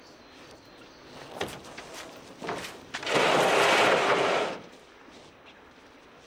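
Boxes being handled on a truck's wooden bed: two knocks, then a loud scrape of about a second and a half as a box is dragged across the bed.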